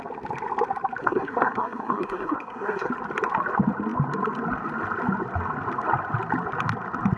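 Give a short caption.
Underwater sound heard through a camera's waterproof housing: water swishing and gurgling against the housing, with many small clicks and crackles and a steady low hum.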